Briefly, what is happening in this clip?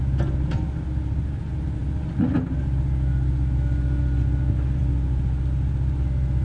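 CAT 307E2 mini excavator's diesel engine running steadily while digging, with sharp clanks and knocks scattered through it.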